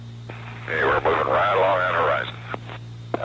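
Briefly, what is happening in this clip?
A brief, unintelligible voice transmission over an old air-to-ground radio link, thin and cut off in the highs, over a steady low hum. Sharp clicks come as the transmission keys on and off.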